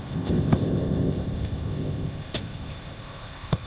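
A steady, high-pitched chorus of insects runs throughout. Over it come three sharp knocks of footballs being kicked on grass, the loudest about a second in, the others near the middle and near the end.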